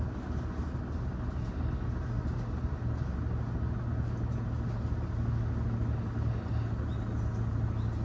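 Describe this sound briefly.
Steady low engine rumble of a large idling vehicle.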